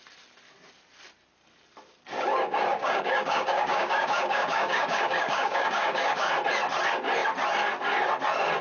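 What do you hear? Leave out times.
A block-mounted fret-end file rasping along the fret ends at the fingerboard edge of a Cat's Eye CE-2000 acoustic guitar, trimming the fret edges.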